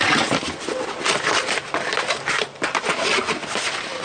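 A cardboard box being opened by hand: its flaps and folded tabs scrape and rustle, with a string of sharp clicks, the loudest about halfway through.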